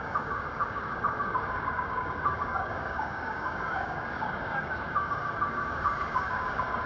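Busy city crossing in the rain: steady traffic and rain noise, with short high chirps repeating throughout.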